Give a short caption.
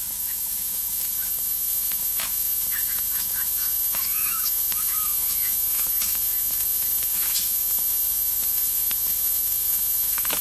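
Steady hiss and hum of an old film soundtrack.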